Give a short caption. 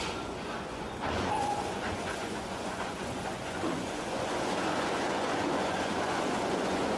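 Istobal M'Start rollover car wash at work: its rotating brushes scrub the car under water spray, with the gantry machinery running, a steady wet swishing rumble.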